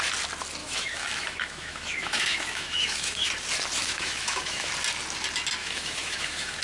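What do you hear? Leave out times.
Small birds chirping in scattered short calls over faint open-air background sound, with light clicks throughout.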